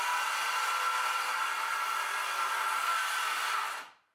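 Electric power saw running and cutting through the wooden boards of a cabin door, a steady motor whine with a rasping cut, stopping suddenly about four seconds in.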